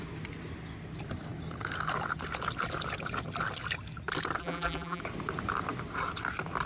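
Liquid splashing and trickling as a plastic action figure is dunked and moved about in a plastic bowl of coloured liquid, in short irregular splashes from about one and a half seconds in.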